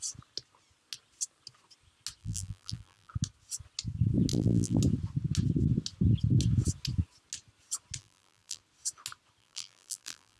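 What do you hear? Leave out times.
Forearms and fists repeatedly striking a tree trunk in arm-conditioning drills.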